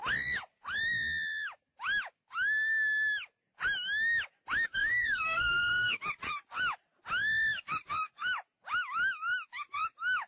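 A dog yelping and screaming over and over in loud high-pitched cries, some long and held, some short, breaking into quick wavering yelps near the end: cries of distress.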